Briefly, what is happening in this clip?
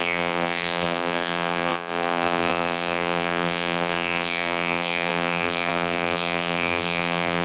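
Birds chirping over steady outdoor background noise.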